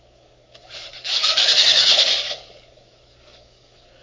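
Spring-roller projection screen retracting, a loud rapid rattling whir lasting about a second and a half, over a faint steady low hum.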